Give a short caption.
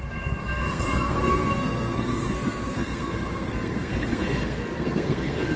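A double-stacked container freight train running past at close range.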